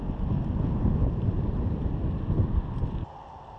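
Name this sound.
wind noise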